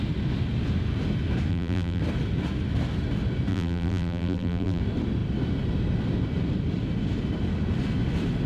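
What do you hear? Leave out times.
Freight train's coal hopper cars rolling past close by.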